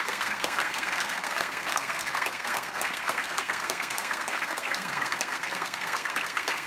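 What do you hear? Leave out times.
Audience applauding, a dense, steady clapping that keeps up without letting up.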